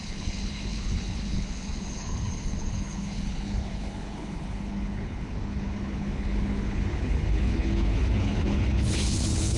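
CFL Class 2000 electric multiple unit pulling away from a platform, its steady low hum growing slowly louder as it gathers speed. A loud hiss starts suddenly about nine seconds in and carries on.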